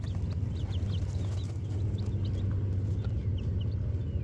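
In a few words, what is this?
chick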